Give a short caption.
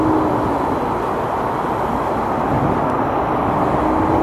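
Jet airliner engines in a continuous rumble that swells gradually, with a faint rising whine.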